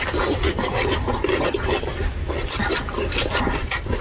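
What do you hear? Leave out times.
Close-up eating sounds: chewing, with frequent short sharp crunches and clicks, as crispy pata (deep-fried pork leg) with its crackling skin is torn by hand and eaten.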